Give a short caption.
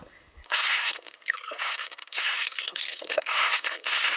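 Skateboard wheels rolling on asphalt.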